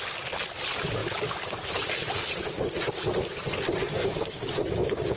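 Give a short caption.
Heavy wind noise on the microphone over choppy water slapping and splashing against the hulls of a Hobie Tandem Island sailing trimaran, with frequent short splashes.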